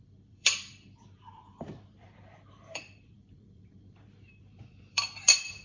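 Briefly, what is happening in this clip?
Glassware and dishes clinking while ingredients are handled: about eight sharp, irregular clinks, each with a brief ring.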